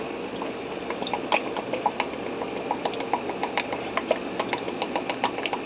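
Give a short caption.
Worcestershire sauce being poured from its bottle into a measuring cup.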